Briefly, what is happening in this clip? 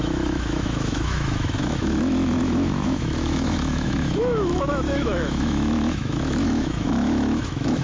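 Dirt bike engine running loud and close on the bike carrying the camera, its revs rising and falling continuously as it is ridden over rough trail.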